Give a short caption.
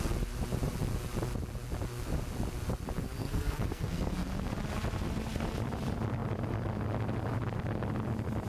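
DJI F550 hexacopter's motors and propellers, heard from its onboard camera, spinning up for takeoff.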